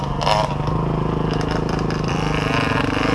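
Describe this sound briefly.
Dirt bike engine heard from on board, revving up and down with the throttle.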